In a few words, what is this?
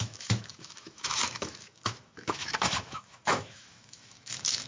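card pack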